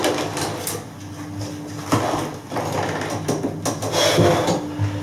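Copper pipe and a copper push-fit tee being pushed and worked together by hand, with scattered knocks and clatters of metal against metal and the floor joists. No clear click of the fitting snapping home: it is not seating the way a push-fit joint should.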